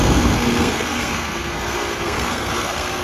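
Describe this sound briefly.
New Holland TT75 tractor's diesel engine running steadily under load as it pulls a three-disc plough through dry ground.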